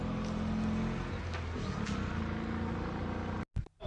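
An engine running steadily nearby, a low hum with a few fixed tones, breaking off abruptly for a moment near the end.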